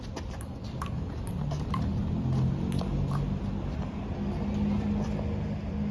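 Table tennis ball clicking off paddles and a concrete table in a rally, about one hit a second. A low steady hum comes in about one and a half seconds in.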